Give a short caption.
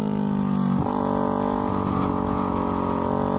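Sport motorcycle engine at speed, its revs climbing and dropping back several times as the rider shifts gears.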